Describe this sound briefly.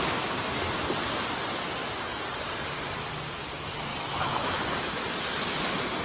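Small surf washing onto a sandy beach.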